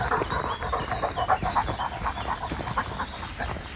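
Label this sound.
dog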